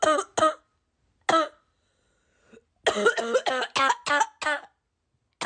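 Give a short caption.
A person coughing in fits.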